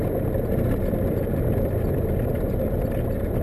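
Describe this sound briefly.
Cessna 172's piston engine and propeller running steadily at low taxi power, heard from inside the cockpit.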